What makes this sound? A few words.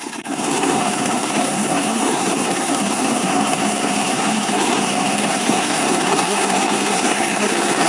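engine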